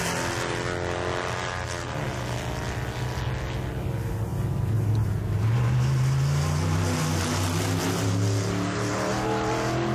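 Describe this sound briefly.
Car engine running at road speed with wind and road noise.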